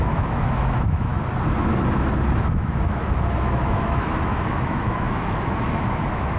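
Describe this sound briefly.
Hyundai Elantra's 1.8-litre DOHC 16-valve inline-four idling steadily.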